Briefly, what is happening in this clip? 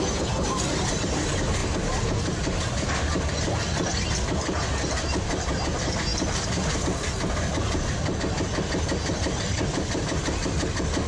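Reverchon spinning coaster car being pulled up the chain lift hill, the lift chain and anti-rollback clacking rapidly and evenly.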